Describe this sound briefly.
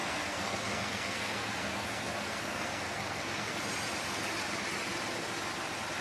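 Union Pacific 4014 "Big Boy", a 4-8-8-4 articulated steam locomotive, rolling slowly by with a steady hiss and rumble of steam and running gear.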